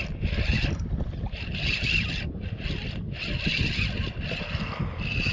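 Spinning reel cranked in short spells while a hooked fish is reeled in, its gears whirring and stopping several times, over wind rumbling on the microphone.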